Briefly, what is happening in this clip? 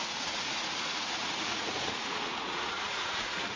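Model trains running on a layout: a steady rushing rattle of wheels rolling along the track, with no pauses.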